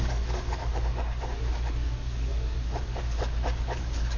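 Glass dip pen tip scratching and rubbing across wet ink swatches on notebook paper: a faint run of short, irregular scratchy strokes, several a second.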